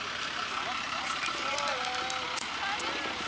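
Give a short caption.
Distant people talking over a steady background noise, with a few light clicks.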